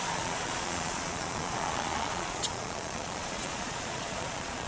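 Road traffic noise: a steady wash of passing cars, with a short sharp click about halfway through.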